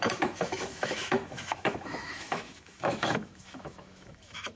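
Small pieces of timber knocked and slid against each other on a wooden bench hook and workbench: a quick, irregular run of light wooden clicks and knocks for the first three seconds or so, then one more tap near the end.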